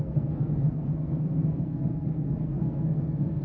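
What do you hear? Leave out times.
Gotha T57 tram running along its track, heard from inside the car: a steady rumble with a low motor hum and occasional clicks of the wheels on the rails.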